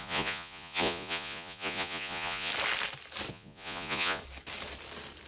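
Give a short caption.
Plastic poly mailer torn open and its plastic contents handled: continuous crinkling and rustling.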